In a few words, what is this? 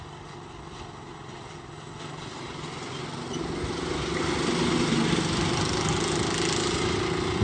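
go-kart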